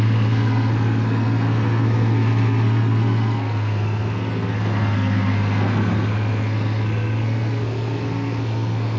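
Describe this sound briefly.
Isuzu Forward truck's 6BG1 turbo-diesel inline-six running steadily, heavily laden with sugarcane, as the truck drives past and away.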